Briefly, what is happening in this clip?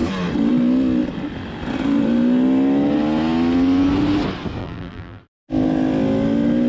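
Enduro motorcycle engines running off-road.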